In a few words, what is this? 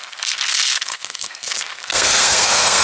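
hose spray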